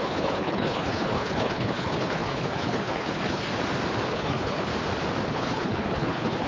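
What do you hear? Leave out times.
Steady, loud wind rush on the microphone of a Garmin VIRB 360 action camera as a mountain bike descends at speed.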